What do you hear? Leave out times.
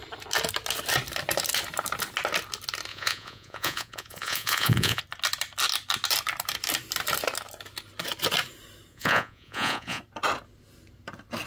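Plastic packaging crinkling and tearing as small toy parts are unwrapped by hand.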